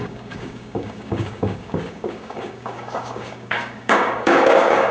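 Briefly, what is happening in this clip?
Footsteps on a hard floor.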